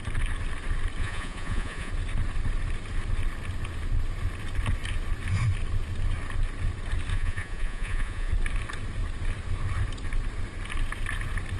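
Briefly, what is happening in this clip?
Mountain bike ridden fast over a rough dirt trail: wind buffeting the microphone over a steady low rumble, with irregular knocks and rattles as the bike goes over bumps and roots.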